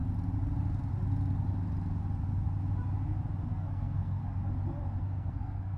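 Motorcycle engine idling close by: a steady low rumble with a fast, even pulse.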